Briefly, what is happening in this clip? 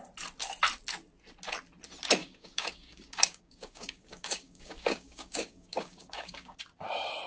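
A person chewing a mouthful of cooked giant crayfish meat: a dense, irregular run of sharp mouth clicks and smacks.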